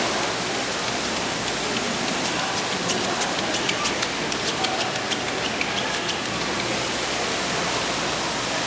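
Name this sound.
water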